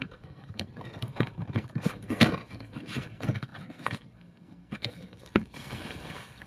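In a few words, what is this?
plastic packaging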